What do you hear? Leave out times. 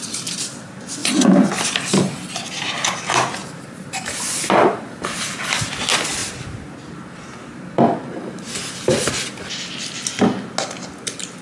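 Kitchen handling sounds.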